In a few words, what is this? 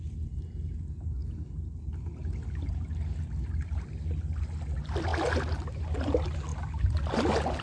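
water sloshing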